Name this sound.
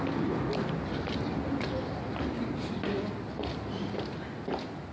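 footsteps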